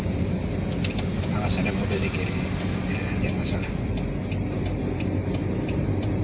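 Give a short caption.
Steady low rumble of an automatic car being driven, heard from inside the cabin.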